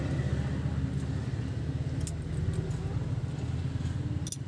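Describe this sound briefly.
Scattered small metal clicks and clinks of a ring wrench, screwdriver and feeler gauge working a rocker-arm adjusting screw and locknut while the valve clearance is set.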